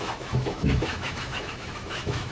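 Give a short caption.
Cloth rag rubbed over the perforated metal panel of a planar magnetic speaker, wiping with cleaning benzine to dissolve leftover glue: faint, irregular rubbing strokes.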